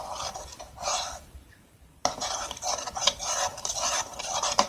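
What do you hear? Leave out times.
Metal spoon stirring a glue-and-borax slime mixture in a bowl, scraping against the bowl in quick, uneven strokes.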